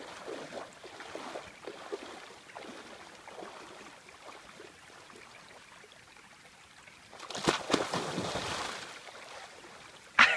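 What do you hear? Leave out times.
A person wading through shallow, calm sea water, with soft, irregular sloshing.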